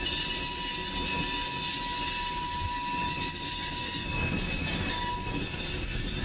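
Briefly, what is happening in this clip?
Coal train's hopper cars rolling past with a steady, loud rumble, their steel wheels squealing in thin high tones that come and go.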